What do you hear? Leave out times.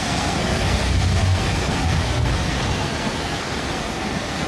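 Steady roar of the Iguazu Falls cascades and churning river water, with gusts of wind on the microphone.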